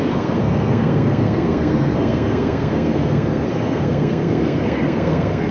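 Coast Guard rescue helicopter hovering overhead: loud, steady rotor and engine noise with a fast, even chop.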